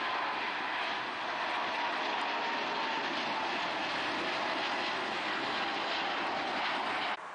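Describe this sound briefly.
Jet airliners taking off: a Boeing 777 freighter's twin turbofans at takeoff thrust, with a whine that slowly falls in pitch.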